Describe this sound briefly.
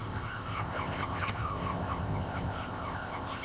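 Distant jet engines of an Airbus A320 give a low rumble that grows louder as the aircraft begins its take-off run.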